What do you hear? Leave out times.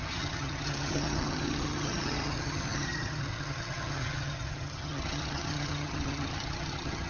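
Massey Ferguson MF50E backhoe's Perkins diesel engine running loud and steady, its pitch rising and falling with load as the machine works along a gravel driveway.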